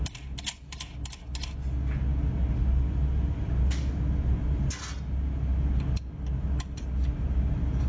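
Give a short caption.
Steady low hum of a running cabinet fan, with scattered small clicks and clinks from the PDS-1000/He's macrocarrier assembly being handled: a white plastic plate with a threaded brass ring.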